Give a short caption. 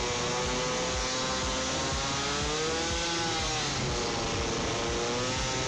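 Loud two-stroke engine of a Yamaha Jog scooter with a tuned expansion-chamber pipe, running under way. The engine note holds mostly steady.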